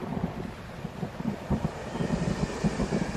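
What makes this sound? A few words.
thunderstorm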